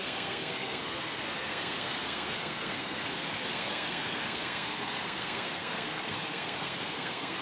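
Small waterfall pouring over rocks into a pool: a steady, even rushing of falling water. There is a momentary break in the sound about a third of half a second in.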